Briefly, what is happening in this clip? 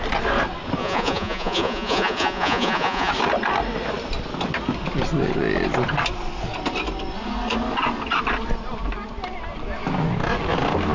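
People talking in a small helicopter cabin, with many scattered sharp clicks and knocks from seatbelts and cabin fittings as passengers settle in.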